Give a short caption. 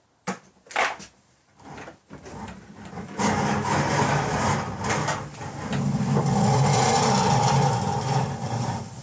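Homemade rope hoist on a barn door track being worked: a few knocks and clicks of handling.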